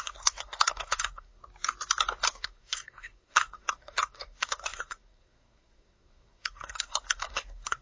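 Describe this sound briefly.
Computer keyboard typing in quick runs of keystrokes.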